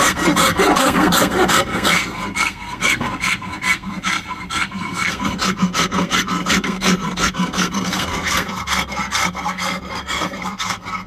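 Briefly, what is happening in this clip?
Flat steel file rasping along the edge of a rosewood axe handle in quick, even back-and-forth strokes.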